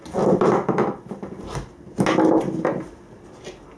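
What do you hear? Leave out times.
Crinkly fabric of a pop-up cat play cube rustling in four short bouts as a cat paws at it and brushes against it.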